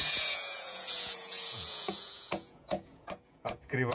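Angle grinder cutting into the cast-iron block of a DT-20 tractor engine, its motor tone wavering under load, stopping suddenly about two and a half seconds in. Then a hammer strikes the cut section of the block about five times, roughly two and a half blows a second, to knock out an inspection opening.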